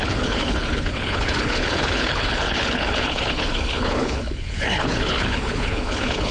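Mountain bike ridden fast down a dirt trail: wind on the microphone and knobby tyres on dirt, with steady rattling over bumps and a brief lull about four and a half seconds in.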